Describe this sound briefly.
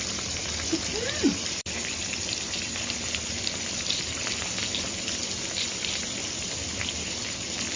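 Masala-coated chicken pieces frying in oil in a pan: a steady sizzle with many small crackles and pops.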